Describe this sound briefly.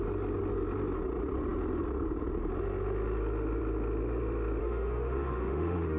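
Off-road dirt bike engine running hard under racing load, loud and continuous.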